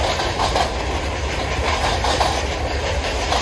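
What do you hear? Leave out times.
Freight train cars (double-stack container well cars, boxcars and covered hoppers) rolling past at steady speed: a continuous low rumble with the wheels clacking over rail joints.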